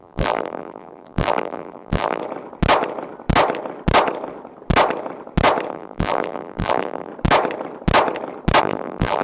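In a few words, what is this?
pistol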